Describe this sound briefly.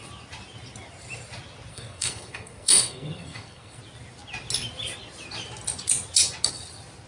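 Tailoring scissors cutting through folded fabric: a series of irregular sharp snips as the blades close, a few of them much louder than the rest.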